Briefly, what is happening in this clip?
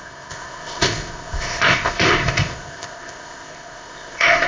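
A metal butter dish and a clear plastic container being handled and set down on a wooden worktop.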